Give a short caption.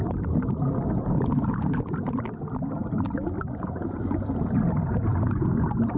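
Water moving and gurgling as heard underwater.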